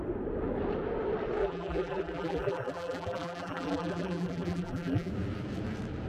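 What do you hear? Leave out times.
Military aircraft flying past overhead.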